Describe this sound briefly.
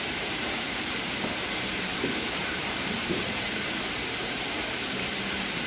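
A steady hissing noise with no change in level, broken by a few brief soft knocks.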